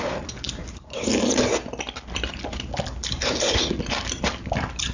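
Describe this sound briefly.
Ramyeon noodles in spicy broth being slurped, over and over.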